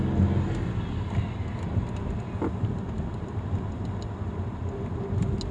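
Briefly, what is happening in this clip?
SN95 Ford Mustang's engine pulling through the gears, heard from inside the cabin.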